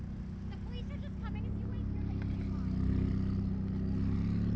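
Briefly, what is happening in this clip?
Sports car engines running and revving as cars drive past one after another.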